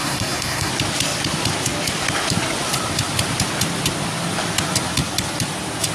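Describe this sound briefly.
Stone roller knocking and grinding on a flat stone grinding slab as ingredients are crushed into a paste.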